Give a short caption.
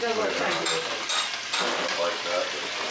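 Food sizzling while it is stir-fried in a pan, with a few sharp clicks of a utensil.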